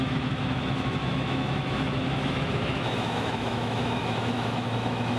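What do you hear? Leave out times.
Maize harvesting machinery running steadily: a Krone forage harvester chopping corn, with a John Deere tractor pulling the silage trailer alongside.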